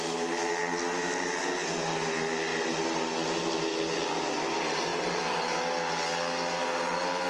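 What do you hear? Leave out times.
Several speedway motorcycles racing on a dirt oval, their single-cylinder engines rising and falling in pitch again and again as the riders open and close the throttle around the laps.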